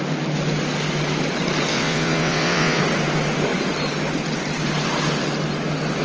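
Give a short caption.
Small waves washing onto a shingle beach.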